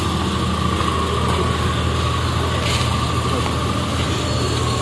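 A steady low engine hum, with a faint steady whine above it.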